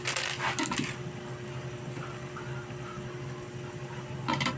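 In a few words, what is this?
simmering pot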